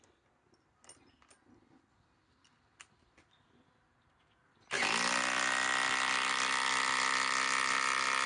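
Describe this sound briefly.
SKIL PWR CORE 20 impact driver hammering 5-inch power lag screws into a thick timber beam.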